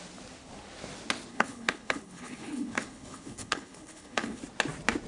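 Chalk writing on a blackboard: a string of sharp, irregular taps with light scratching as letters are chalked on.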